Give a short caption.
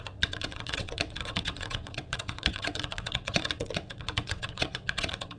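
Fast typing on a custom 60% mechanical keyboard with linear Gateron Yellow switches, PBT XDA keycaps and a wooden case.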